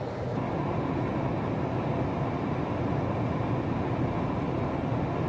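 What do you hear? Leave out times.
Strong blizzard wind buffeting the microphone, a loud, steady rushing noise.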